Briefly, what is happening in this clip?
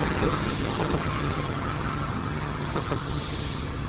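Electric trains running over a steel truss rail bridge, mixed with steady road traffic and low wind rumble, with faint clicks from the wheels.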